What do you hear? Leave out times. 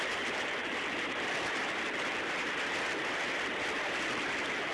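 Boat's wake churning and rushing steadily behind the hull, with the boat's motor running underneath.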